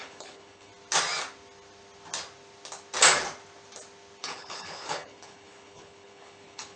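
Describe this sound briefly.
Cordless drill widening a mounting hole in a metal sander stand's frame.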